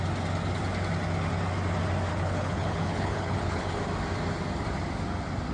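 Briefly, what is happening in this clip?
Claas Lexion 8900 combine harvester working through barley: the steady drone of its big six-cylinder diesel with the rushing of the threshing and cutting gear.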